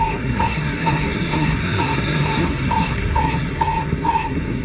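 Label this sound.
variometer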